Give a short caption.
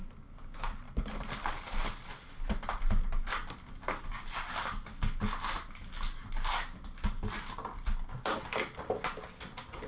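Hands crinkling and tearing open the plastic wrap and foil packs of hockey card boxes: irregular crackling and ripping.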